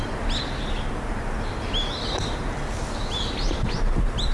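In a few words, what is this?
golf club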